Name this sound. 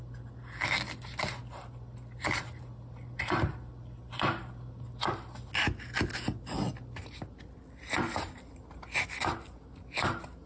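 knife chopping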